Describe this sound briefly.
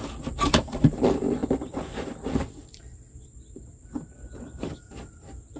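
Cardboard shipping box being handled and opened: rubbing, scraping and sharp knocks in bursts.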